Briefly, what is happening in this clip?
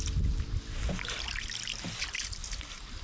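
Canoe paddle strokes in lake water, the blade dipping and pulling with small splashes and drips.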